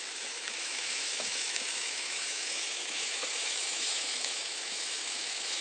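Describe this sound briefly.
Chicken, chorizo and onions sizzling steadily in hot oil in a square pan, with a spatula stirring and lightly scraping through them now and then.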